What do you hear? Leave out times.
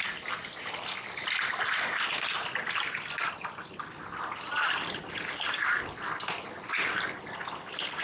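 Scattered soft, wet ticks and rustles of hands sorting a pile of small wet fish and shrimp on a plastic sheet.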